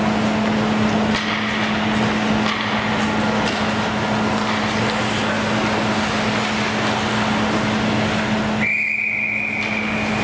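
Ice rink game noise with a steady low hum; about nine seconds in, a referee's whistle blows one long steady note lasting about two seconds, stopping play during a scramble at the goal crease.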